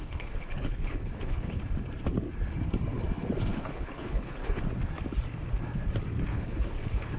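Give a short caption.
Mountain bike ridden over a rough grass and dirt trail: steady wind rumble on the camera's microphone, with frequent knocks and rattles from the bike jolting over bumps.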